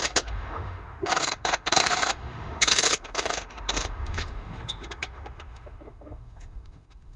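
Several short bursts of scraping noise, loudest in the first half, then scattered light clicks, over a steady low rumble.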